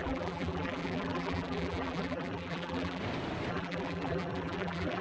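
A torrent of floodwater rushing through a street with a steady, heavy rushing noise.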